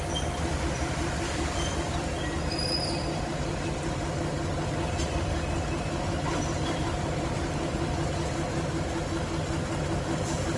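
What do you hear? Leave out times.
Diesel locomotive engines running with a steady low drone as a passenger train moves slowly along the tracks.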